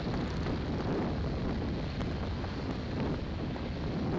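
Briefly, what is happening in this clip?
Wind rushing over the microphone of a camera mounted on a moving motorcycle, with the bike's engine running steadily underneath.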